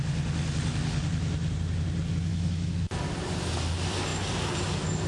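A vehicle's engine running with a steady low hum over an even rush of noise, briefly cutting out about three seconds in.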